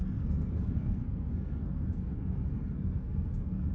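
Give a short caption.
Loud, steady low rumble of a car on the move.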